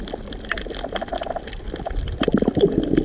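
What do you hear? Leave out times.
Underwater coral-reef soundscape picked up by an unhoused action camera: a dense, steady crackle of tiny clicks, which the uploader takes for fish or corals communicating.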